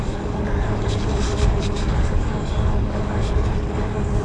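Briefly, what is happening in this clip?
Wind and road noise from a moving bicycle, picked up by a camera on the handlebars.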